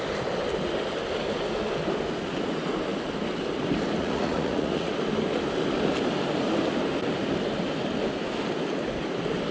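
Sea swell washing around shoreline rocks: a steady rush of surf with no distinct breaks.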